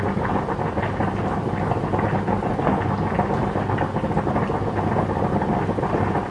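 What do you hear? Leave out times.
Pans boiling and bubbling on a hob, a pot of pasta water and a tomato sauce: a steady crackling patter over a low steady hum, with a spatula stirring vegetables into the sauce.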